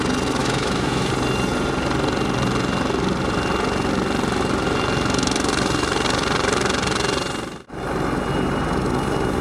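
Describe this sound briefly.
Bell 430 helicopter's twin turboshaft engines and rotor running steadily on the ground, a high turbine whine over the low rotor noise.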